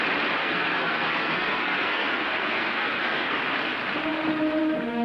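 Audience applause in an old live opera recording, a steady rain-like clatter. About four seconds in, orchestral brass begins sounding held notes through it.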